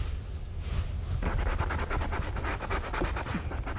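Paintbrush bristles scrubbing on a stretched canvas in quick short strokes, about eight a second, starting about one and a half seconds in, as wet oil paint is blended. A low steady hum runs underneath.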